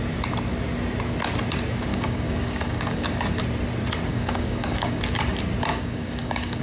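Cardboard brush box being closed by hand, its top flap tucked in: scattered light clicks and taps at irregular spacing, with a sharper click near the end, over a steady low hum.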